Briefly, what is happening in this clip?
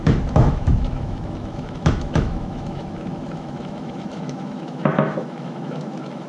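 Food being chopped on a cutting board: irregular runs of sharp knocks with dull thuds, a few strokes at a time with pauses between. A steady hum runs underneath.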